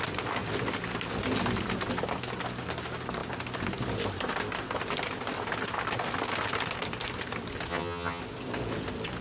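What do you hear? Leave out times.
Rain pattering and dripping, a dense scatter of small ticks, under a low hum that comes and goes as hummingbirds hover at the feeder.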